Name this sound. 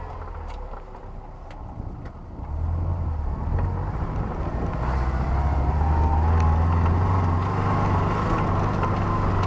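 car engine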